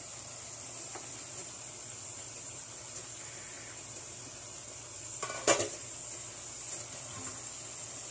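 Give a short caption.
Pork in shrimp-paste sauce sizzling steadily in a metal wok, while a metal spoon stirs it and clinks sharply against the pan at irregular moments.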